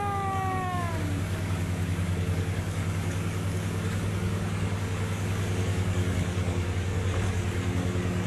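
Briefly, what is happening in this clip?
Ariens zero-turn riding mower running steadily while it cuts tall grass, its engine note even throughout.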